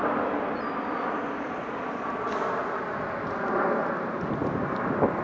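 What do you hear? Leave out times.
Jet airliner engines on landing approach, heard as a steady rumbling whoosh from overhead mixed with the rise and fall of road traffic.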